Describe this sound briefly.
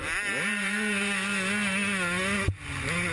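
KTM 125 two-stroke motocross engine revving hard, its pitch climbing and dropping over and over with the throttle and gear changes, with a few brief cuts. Wind rushes over the microphone, and there are sharp knocks from the bike hitting bumps.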